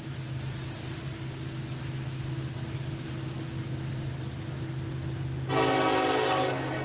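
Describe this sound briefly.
Diesel locomotive engine running with a steady low drone, and its air horn sounding two blasts.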